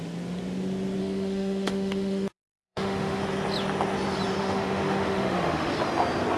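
A motor engine runs at a steady pitch, rising slightly as it starts and fading out near the end. The sound cuts out completely for about half a second, two and a half seconds in.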